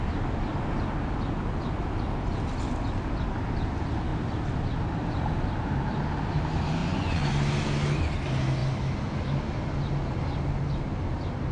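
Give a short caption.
Downtown street traffic heard from the sidewalk: a steady wash of passing cars and other vehicles.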